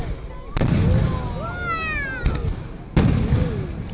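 Aerial firework shells bursting overhead: three sharp bangs, the loudest a little under a second in, each with a rumbling tail. Spectators' voices carry on underneath, and a high falling whistle sounds in the middle.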